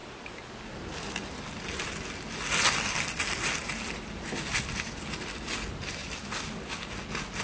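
Thin plastic sheet crinkling and rustling faintly as it is spread over balls of bread dough and smoothed down by hand, loudest about three seconds in.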